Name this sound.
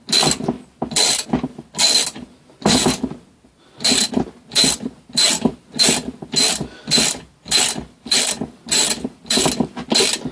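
ratchet wrench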